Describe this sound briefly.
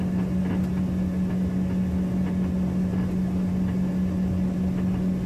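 Steady drone of an Embraer ERJ-145's two rear-mounted Rolls-Royce AE 3007 turbofans near idle as the jet taxis, heard inside the cabin, with a strong steady low hum running through it.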